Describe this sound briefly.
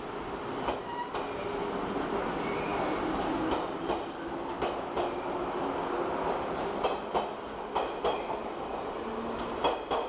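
A JR 485 series electric multiple unit pulls out of the station and gathers speed, its running gear giving a steady rumble and motor hum.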